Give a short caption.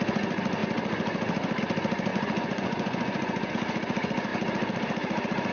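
Two-cylinder engine of a Fairmont M19-AA railroad speeder running steadily under way, a fast even clatter, heard from inside the cab.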